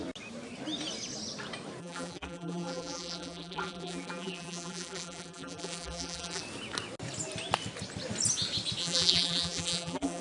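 Birds chirping over a low murmur of a crowd's voices, the chirps densest near the end.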